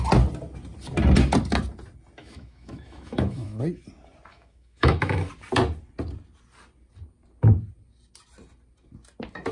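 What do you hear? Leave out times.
Underpinning machine clamping and driving V-nails into a glued pine corner joint of a strainer back, giving a series of sharp knocks in bunches, with the wood pieces being knocked and shifted into place between them.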